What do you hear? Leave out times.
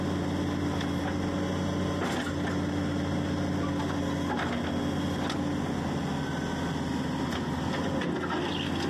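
Takeuchi TL8 compact track loader's diesel engine running steadily as the machine works its bucket and drives across gravel.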